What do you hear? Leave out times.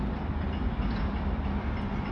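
Steady outdoor background noise: a constant low rumble with a steady hum running underneath.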